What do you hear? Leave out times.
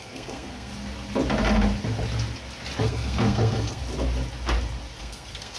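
Metal spatula knocking and scraping against a wok as cubes of tofu are turned in hot frying oil: several sharp knocks.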